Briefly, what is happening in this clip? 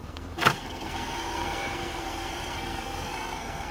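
1971 Chevrolet Corvette driving, heard from inside the cabin: steady engine and road noise.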